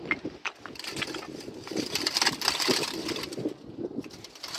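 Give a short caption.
Dry brush and twigs rustling and crackling as they are handled and burn in a small open wood fire under a kettle, in irregular surges with scattered snaps.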